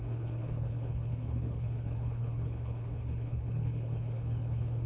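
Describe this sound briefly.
Scania L94UA city bus running along the road, heard from inside the passenger cabin: a steady low drone of engine, drivetrain and road noise.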